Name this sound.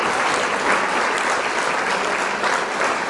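applause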